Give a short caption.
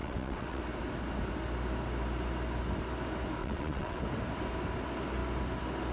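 Vehicle driving slowly on a dirt track: a steady engine and road rumble.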